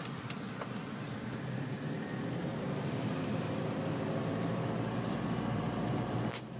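Engine and tyre noise inside a moving car's cabin, growing louder as the car gathers speed, with one sharp knock about six seconds in.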